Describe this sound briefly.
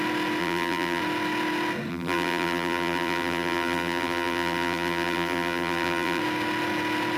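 FrontRunner commuter train heard from its cab: a low running rumble on the rails.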